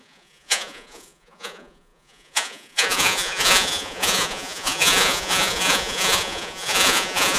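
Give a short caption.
1940 Fordson N tractor's four-cylinder side-valve engine being hand-cranked, with a few sharp knocks as the starting handle is swung.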